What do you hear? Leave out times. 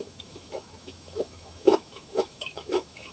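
Close-miked chewing of martabak and pickled cucumber.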